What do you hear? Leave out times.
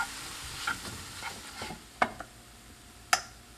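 Beech mushrooms sizzling in oil in a frying pan while a wooden spatula stirs and scrapes them.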